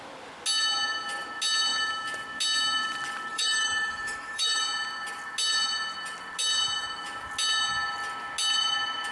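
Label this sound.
crossing bell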